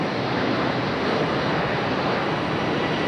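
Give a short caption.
Jet airliner engines running: a loud, steady roar with faint whining tones that slowly fall in pitch.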